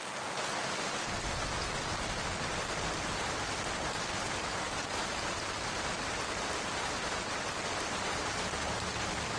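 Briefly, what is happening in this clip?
Steady rain shower falling on the river, an even hiss of drops.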